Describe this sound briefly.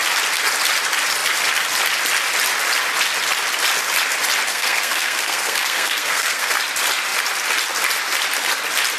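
Concert audience applauding, a dense, steady wash of clapping.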